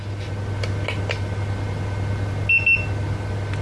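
Handheld infrared thermometer beeping twice in quick succession, two short high tones as it takes a temperature reading. A few faint handling clicks come before it.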